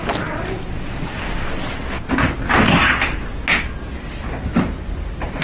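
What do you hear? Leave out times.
A series of separate household clicks and knocks: a door's handle and latch worked and the door moved, among other small handling sounds.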